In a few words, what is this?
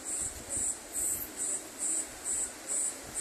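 cricket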